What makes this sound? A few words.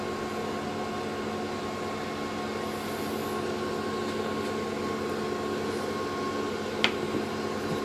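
machine hum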